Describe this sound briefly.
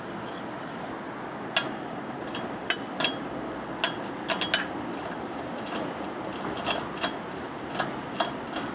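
Wheel nuts being spun off the studs of a steel car wheel by hand, giving irregular small metallic clicks and clinks over a steady background noise.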